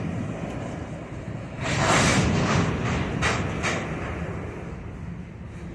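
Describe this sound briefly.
CSX freight cars rolling past slowly during switching, a steady rumble of wheels on rail.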